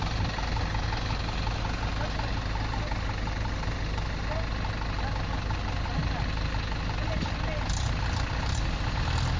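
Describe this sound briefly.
Mahindra 475 DI tractor's diesel engine working under load as it hauls a loaded trolley up out of a dug trench.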